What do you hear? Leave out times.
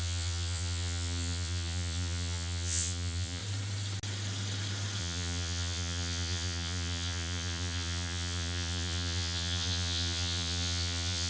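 Onion, tomato, green pepper and garlic sizzling as they fry in oil in a pan, a steady hiss.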